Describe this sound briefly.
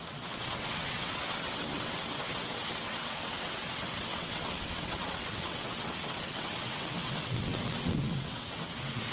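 Rain falling steadily with a constant hiss, while thunder rumbles low.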